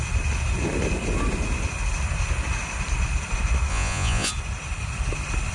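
A single suppressed rifle shot about four seconds in: one sharp, short crack. A steady low rumble of wind on the microphone runs under it.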